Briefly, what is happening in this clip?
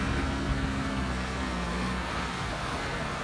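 Swollen mountain stream rushing loudly over stones.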